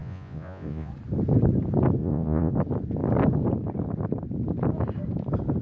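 Footsteps crunching on a gravel road, getting louder about a second in, with people talking in the background.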